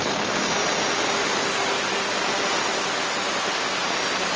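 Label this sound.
angle grinder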